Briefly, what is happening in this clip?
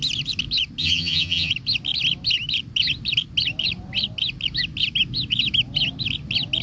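Kingfisher nestlings begging in the nest burrow.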